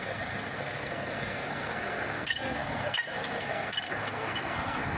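Three sharp metallic clinks, roughly a second apart in the second half, as tools and parts knock against a car's bare front brake hub during a roadside repair, over a steady background noise.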